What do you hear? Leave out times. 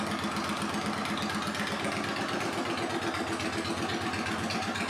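A 2002 Yamaha V Star 1100's air-cooled V-twin idling steadily through aftermarket exhaust pipes, with an even, regular beat of firing pulses.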